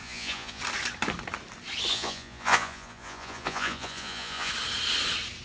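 A length of cordage being handled and pulled out of its quick-release hank, making faint rustling with a few light clicks. From about four seconds in there is a steadier swishing as the cord slides through the hands.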